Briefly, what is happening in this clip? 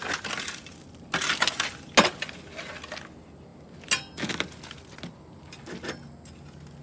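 Irregular metallic clinks, knocks and scraping of hand tools and parts being worked loose during the teardown of a 1965 VW Beetle chassis.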